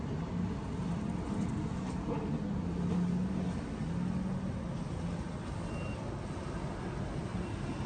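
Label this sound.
road traffic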